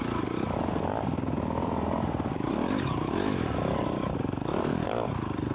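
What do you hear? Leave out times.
Dirt bike engine heard up close from the bike itself, revving up and down in quick rises and falls as it is ridden along a rough trail, with clattering from the bike over the ground.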